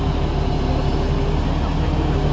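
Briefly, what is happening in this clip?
Truck-mounted crane's diesel engine running steadily to power the crane hydraulics while the crane is worked by radio remote control, with fainter wavering tones above the drone.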